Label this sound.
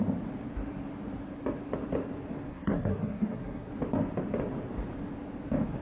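fireworks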